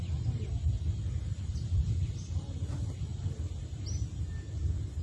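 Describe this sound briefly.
Outdoor ambience: a steady low wind rumble on the microphone.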